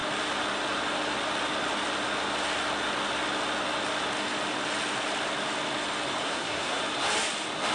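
Countertop blender running steadily, puréeing a full jar of cooked vegetables and chicken broth. Near the end the sound becomes uneven, rising and falling in loudness.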